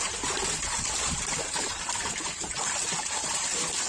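Many tilapia thrashing in a crowded seine net: a dense, wet flapping and splashing with scattered sharper slaps.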